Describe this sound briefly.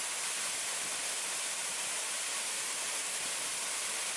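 Waterfall pouring onto rocks: a steady, loud hiss of falling and splashing water, heaviest in the high range.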